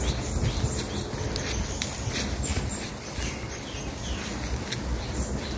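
Footsteps on a woodland path with phone-handling rumble, under many short, high bird chirps repeating throughout.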